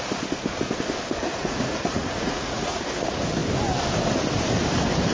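Skis sliding and scraping over snow, with wind on the microphone: a steady noise, with a rapid patter of short clicks in the first two seconds that grows a little louder from about halfway.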